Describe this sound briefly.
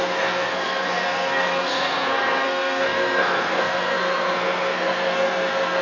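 Thermoforming machine line running with a steady hum of several tones.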